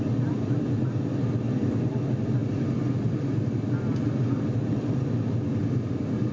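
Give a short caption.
Steady propeller and engine drone of an ATR 42-600 turboprop, with its twin Pratt & Whitney PW127 engines, heard inside the passenger cabin in flight. The drone stays even in pitch and level throughout.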